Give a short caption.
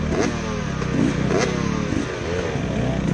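Dirt bike engine revving up and down as it rides a rough trail.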